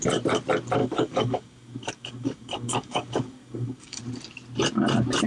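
Gritty sand texture paste being scraped off a stencil with a small tool: quick, rough scrapes in three runs with short pauses between them.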